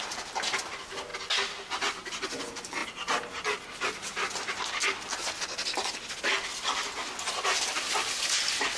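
Working search dog breathing hard in quick, irregular panting and sniffing breaths as it searches nose-first around a truck wheel. A single sharp click comes about a second in.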